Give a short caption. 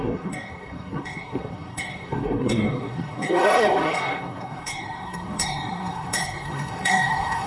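A diesel freight locomotive's multi-tone air horn sounds three blasts for a grade crossing.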